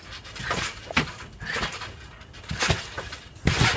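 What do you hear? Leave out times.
Backyard trampoline being jumped on by two people.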